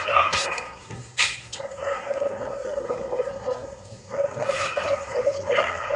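A dog howling and whining in long, drawn-out notes, with a few short, sharp sounds in between.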